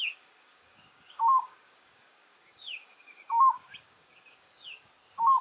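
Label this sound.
dove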